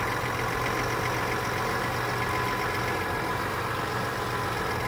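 Chevrolet Silverado's 3.0-litre Duramax LM2 inline-six diesel idling steadily in gear, with its engine cooling fans running at full speed. The fans are at full speed because the EGR cooler sensor is not reading, a fault in its wiring harness.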